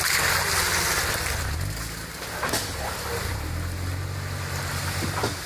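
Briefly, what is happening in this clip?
Jeep Wrangler engine running at low revs, rising and falling as it is throttled through a muddy water hole, with muddy water sloshing and splashing around the tyres.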